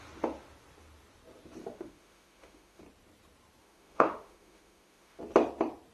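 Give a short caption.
Cut broom-handle dowel pegs of a coat rack clacking against one another as they are swung down on their pivot bolt by hand.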